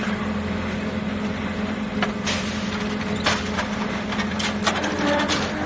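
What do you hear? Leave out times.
Brick-making machine running.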